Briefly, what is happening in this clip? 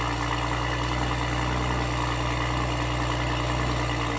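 BMW M340i's turbocharged 3.0-litre inline-six heard at the exhaust tips just after a start.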